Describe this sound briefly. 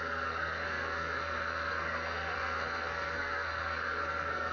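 Paramotor engine and propeller running steadily at cruise power in level flight.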